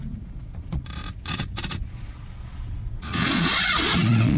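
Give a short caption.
Rustling and scraping handling noise: a few short scuffs.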